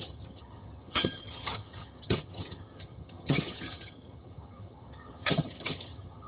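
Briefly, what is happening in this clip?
Long-handled pruning chisel chopping into oil palm frond bases.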